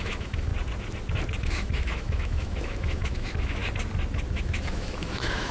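A pen writing on paper: faint, irregular scratching strokes in quick succession.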